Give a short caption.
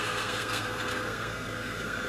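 Harbour crane running steadily as it lowers a sailing yacht on slings into the water: a constant mechanical hum with a few tones held throughout, and scattered clicks and knocks.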